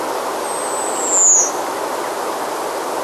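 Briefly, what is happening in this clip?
Birdsong over a steady outdoor background hiss.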